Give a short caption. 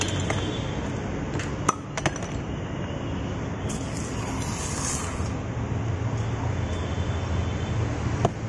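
Glass soda bottle clinking against glass a few times.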